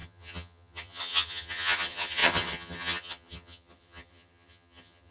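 Foil wrapper of a Pokémon TCG booster pack crinkling and tearing as it is ripped open, for about two seconds starting a second in, with a few light clicks of cards being handled around it.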